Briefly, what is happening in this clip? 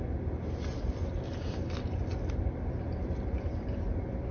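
A man biting into and chewing a burger, faint mouth sounds over a steady low rumble of the car's cabin.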